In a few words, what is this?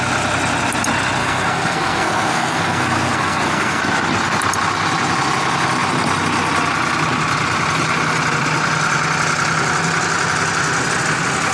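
tractor engine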